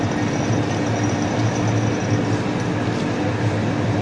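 Steady low electrical hum with a faint hiss: room noise of lab equipment or a fan, with no distinct event.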